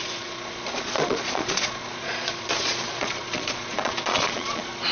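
Scattered clicks, knocks and rustles of hands plugging in a soldering station and moving things about on a wooden workbench, over a steady low electrical hum.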